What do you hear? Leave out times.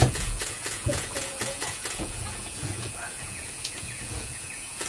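Outdoor forest ambience near feeding Asian elephants: a steady high hiss under many scattered sharp clicks and snaps.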